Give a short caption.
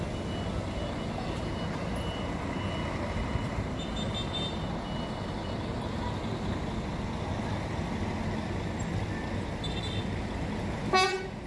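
Bus terminal traffic.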